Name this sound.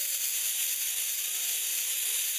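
gas torch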